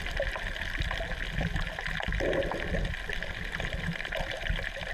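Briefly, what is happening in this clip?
Muffled underwater sound from a camera held below the surface: water sloshing and gurgling, with irregular swells and scattered small clicks.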